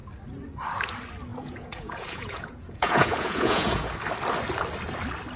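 A person diving headfirst into shallow sea water: a sudden loud splash about halfway through, followed by churning water that slowly dies away as he swims under the surface.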